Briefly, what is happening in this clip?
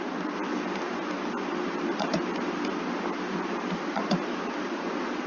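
Computer mouse clicking.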